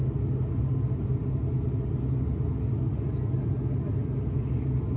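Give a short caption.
Inside the cabin of an ATR 72-600, the twin turboprop engines and propellers drone as a steady low hum.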